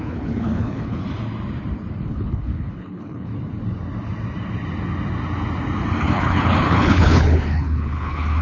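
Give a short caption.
Highway traffic passing close by.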